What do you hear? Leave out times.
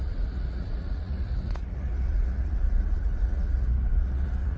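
Double-decker bus running along the road, heard from its upper deck.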